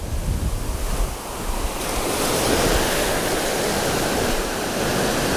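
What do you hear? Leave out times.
Ocean surf breaking and washing up the beach, with wind buffeting the microphone.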